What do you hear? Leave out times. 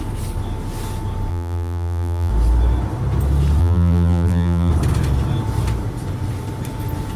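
Interior of a 2004 Neoplan AN459 articulated bus under way.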